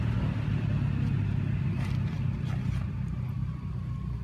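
A motor vehicle's engine running off-picture: a steady low hum that slowly fades, with a few faint clicks over it.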